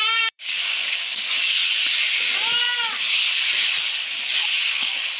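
Onions and goat skin pieces sizzling in hot oil in an iron kadhai while a metal ladle stirs and scrapes them, giving a steady hiss.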